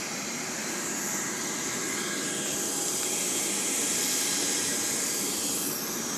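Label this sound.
jet engine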